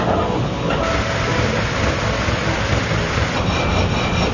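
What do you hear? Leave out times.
Water-powered up-and-down sash saw running in a wooden mill, the saw and its wooden works clattering steadily as it cuts through a log.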